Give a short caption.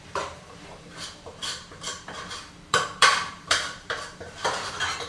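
A cooking spoon scraping and clinking against a steel pot as food is stirred.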